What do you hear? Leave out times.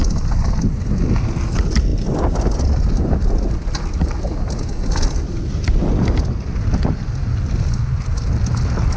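Wind buffeting an action camera's microphone at speed on a downhill mountain bike, with the tyres crunching over loose gravel and the bike clattering over bumps in a steady stream of short knocks.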